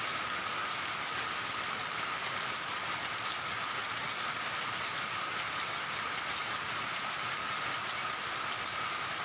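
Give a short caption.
Several power looms running together, a loud, dense, steady mechanical clatter of rapid even beats with a steady high hum running through it.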